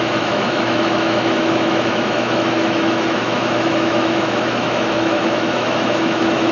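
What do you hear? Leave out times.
Steady motor hum in a machine shop.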